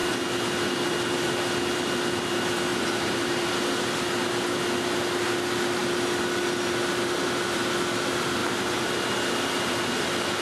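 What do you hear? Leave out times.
Whirlpool hydrotherapy bath running: a steady rush of churning, bubbling water with a steady hum under it.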